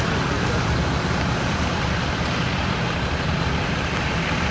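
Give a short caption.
A minivan drives past close by and pulls away along a snow-covered road.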